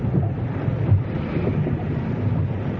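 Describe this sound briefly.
Crowd hubbub: the dense, steady din of many people together, with no single voice standing out.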